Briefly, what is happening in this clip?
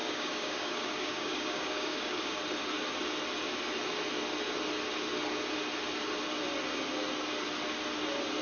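Electric hand mixer on its stand running steadily, its twin beaters whipping a chilled cream mixture in a plastic bowl.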